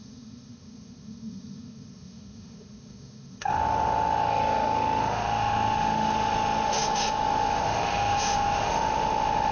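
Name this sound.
air compressor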